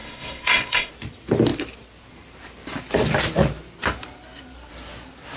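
Handling sounds of an old metal garrucha pistol and its cartridges being picked up and moved about: a series of sharp clicks and knocks, with a short scraping rustle about halfway through.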